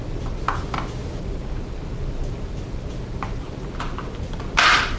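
Light plastic clicks and taps from kit parts being handled and fitted in the headrail of a horizontal window blind, then one loud, sharp snap near the end that dies away quickly.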